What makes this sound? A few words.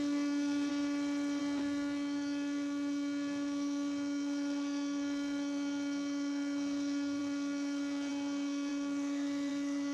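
paramotor engine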